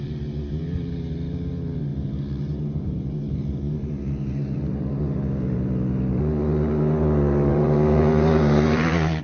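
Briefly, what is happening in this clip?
Dirt bike engine climbing a hill toward the microphone, getting steadily louder, with its pitch stepping up and down a few times as the rider works the throttle.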